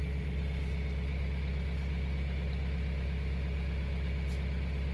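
Farm tractor engine idling steadily, with a deep, even hum that does not change.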